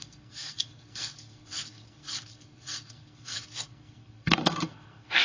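Wire brush of a plumber's fitting-cleaning tool scraping inside a copper fitting, twisted back and forth in short rasping strokes, nearly two a second, to clean it bright for soldering. Near the end come two louder knocks as the tool and parts are set down on the bench.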